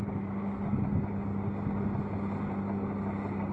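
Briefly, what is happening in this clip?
Komatsu D65PX crawler dozer's diesel engine running steadily under load as it pushes earth, getting louder as the machine comes closer.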